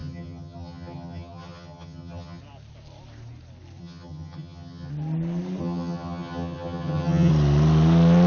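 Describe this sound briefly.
Engine of a pale green early-1950s Nash sedan running at idle.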